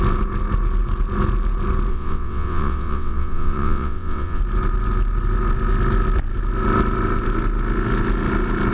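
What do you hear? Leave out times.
BMW R1200GS Adventure's boxer-twin engine running at a steady cruise, with tyre and wind noise from riding a wet gravel road and a heavy low rumble over everything.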